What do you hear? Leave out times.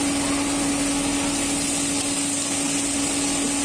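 Steady hum of a small electric motor with one constant low tone, running evenly throughout.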